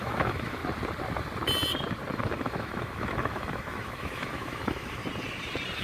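Wind rushing over the microphone on a moving motorcycle, with the engine and road noise underneath, steady throughout. A short high-pitched sound cuts in briefly a little under two seconds in.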